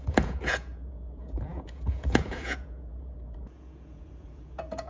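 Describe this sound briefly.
Small objects being handled.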